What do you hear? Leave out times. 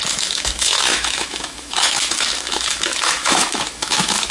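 Silver foil wrapper of a trading-card pack being torn open and crinkled in the hands, a quick, uneven run of crackles and rips.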